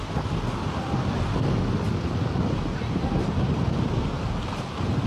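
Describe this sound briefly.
Wind rumbling on the microphone over the steady wash of calm sea water at the shoreline.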